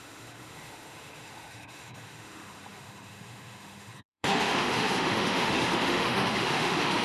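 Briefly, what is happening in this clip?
Water trickling quietly over a rolling granite sphere fountain.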